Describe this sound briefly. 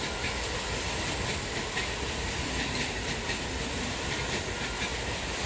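Eastern Railway EMU (electric multiple unit) local trains running on the tracks.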